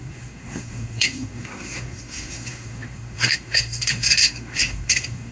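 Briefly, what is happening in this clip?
Handling noise from a ferro-rod fire starter and its burlap drawstring pouch.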